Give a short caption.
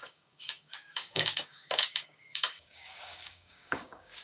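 Office chair's hard plastic backrest and armrest parts clicking and knocking together as they are handled and fitted: a dozen or more irregular sharp clicks, some in quick clusters.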